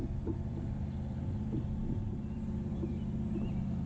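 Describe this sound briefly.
A low, steady engine drone, a motor running at an even speed somewhere out of the picture, with a few faint small clicks over it.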